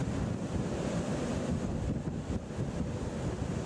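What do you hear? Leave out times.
Heavy wind noise buffeting the microphone over the rush of breaking sea and wake along the side of a square-rigged sailing ship running before a strong wind. The sound is loud and continuous, easing for a moment a few times.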